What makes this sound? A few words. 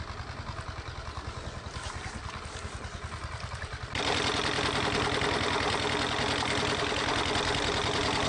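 water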